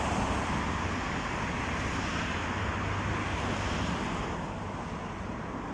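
Demolition excavators' engines making a low, steady drone under a constant hiss; the hiss eases a little about four and a half seconds in.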